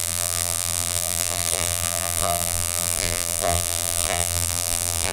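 Wooden spatula stirring chicken and vegetables in a nonstick pan, scraping and tossing with a stroke about every second over the steady sizzle of the frying food.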